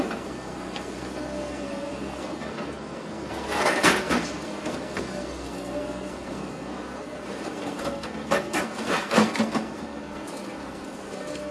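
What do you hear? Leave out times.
Excavator's diesel engine and hydraulics running steadily with a wavering whine, while an Atlas Copco DP2800 demolition pulveriser crushes concrete: bursts of cracking and crunching several times.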